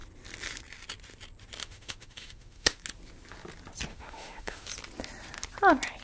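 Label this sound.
paper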